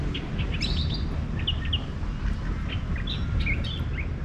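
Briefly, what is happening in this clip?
Small birds chirping in many short, quick notes over a steady low rumble of outdoor background noise.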